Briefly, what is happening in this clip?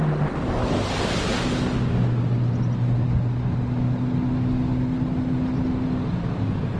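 A vehicle engine running at a steady speed under a loud rush of wind on the microphone.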